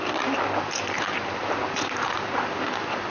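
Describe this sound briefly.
Close-miked eating sounds: wet chewing and smacking with a steady run of sharp mouth clicks, and brief slurps as rice noodles are sucked in, from someone eating spicy papaya salad with fermented rice noodles and seafood.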